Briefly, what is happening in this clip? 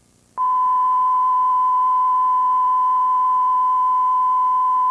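Steady single-pitch test tone recorded on a VHS tape's audio track.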